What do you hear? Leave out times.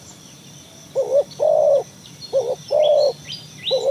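Spotted doves cooing.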